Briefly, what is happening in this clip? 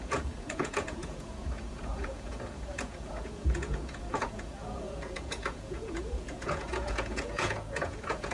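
Black plastic cover of a Samsung ML-1660 laser printer being pried off by hand: scattered clicks and snaps with handling and scraping noise between them.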